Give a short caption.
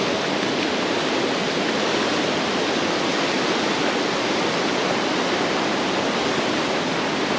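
Steady rushing wash of surf on a beach, an even noise with no distinct swell and fall of single waves.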